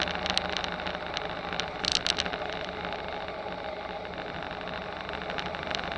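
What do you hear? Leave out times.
Rental go-kart engine running under way, heard from a camera on the kart. Its pitch rises and falls with speed, and there are several bursts of rattling clicks.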